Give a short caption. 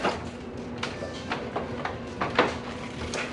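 Hands-on reassembly work: scattered clicks and knocks of tools and parts being handled.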